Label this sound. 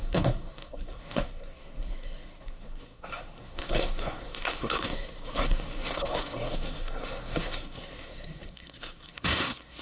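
shrink wrap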